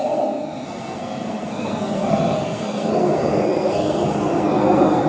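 A small radio-controlled model airplane's motor and propeller whine overhead, the pitch gliding up and down as it flies and turns. A steady low rush of wind on the microphone runs underneath.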